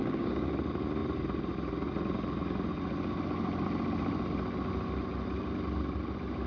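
Boat motor running steadily.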